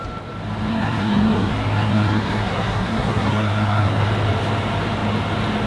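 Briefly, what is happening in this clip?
Tugboat engine running steadily as the tug passes close, with water churning along its hull.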